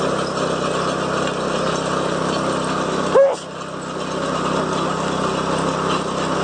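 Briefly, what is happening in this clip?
Ground Hog walk-behind trencher's small gasoline engine running steadily under load while its digging chain cuts a trench through soil.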